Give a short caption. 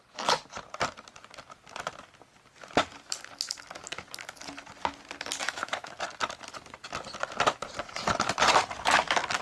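Clear plastic blister packaging crinkling and crackling as it is handled and opened, with scattered clicks and taps of the plastic cutter pieces.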